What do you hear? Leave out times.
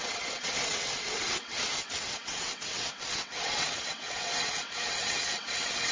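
A turning tool cutting into a large block of wood spinning on a wood lathe: a continuous rough shaving and scraping noise that keeps dipping briefly as the tool bites and eases off.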